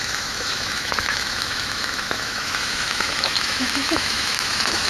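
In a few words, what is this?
frying food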